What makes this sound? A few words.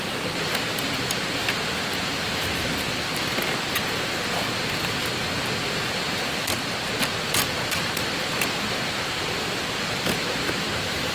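bamboo strips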